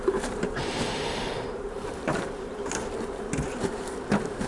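Honeybees buzzing steadily in a low hum around an open hive, with several sharp knocks of wooden hive parts and the hive tool and a short hiss about half a second in.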